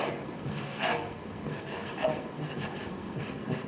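Felt-tip marker writing on a sheet of paper on a board: faint, quick runs of short scratchy strokes with brief pauses between them.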